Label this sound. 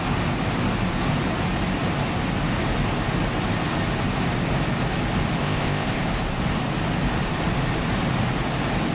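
car wash dryer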